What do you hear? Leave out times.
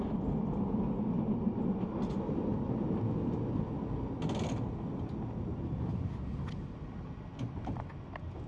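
San Francisco cable car rolling along its track: a steady rumble and low hum from the wheels on the rails and the cable running in its slot beneath the street.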